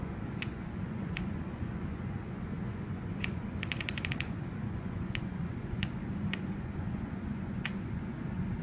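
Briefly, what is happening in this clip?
Small tactile push buttons on a YiHi SX350 vape chip board clicking, pressed singly and in quick runs of several presses, as the chip is locked, switched on and powered off. A steady low hum runs underneath.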